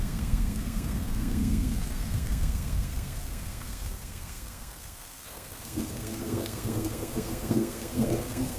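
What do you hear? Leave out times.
Moderate thunderstorm: thunder rolling in long low rumbles over steady rain.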